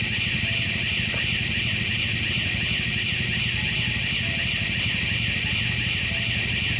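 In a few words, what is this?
diesel locomotive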